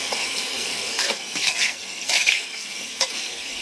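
Green chafer beetles sizzling as they fry in a metal wok, with a spatula scraping and clinking against the pan several times from about a second in.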